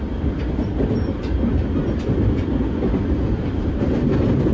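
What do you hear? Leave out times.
JR 209-series 500-subseries electric train running, heard from inside the passenger car: a steady low rumble of wheels on rail, with scattered clicks from rail joints.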